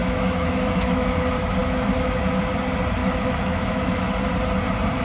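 Steady mechanical hum of a running household appliance, with one constant mid-pitched tone over a low drone. A faint click comes about a second in.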